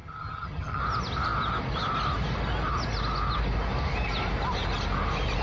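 A crow cawing in a quick run of about nine calls, roughly two a second, that stops about three and a half seconds in. Small birds chirp throughout over a steady low rumble, and the sound fades in at the start.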